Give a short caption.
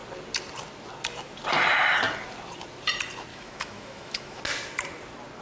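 Eating at the table: cold squid mulhoe broth drunk from a glass bowl.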